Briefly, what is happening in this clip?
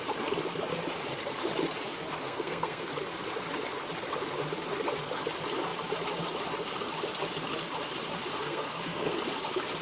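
Small rocky stream flowing steadily, water trickling and gurgling over stones.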